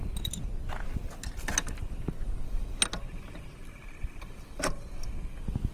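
Scattered small metal clicks and clinks of a wrench working the lock nut on an outboard motor's shift linkage rod, over a low rumble.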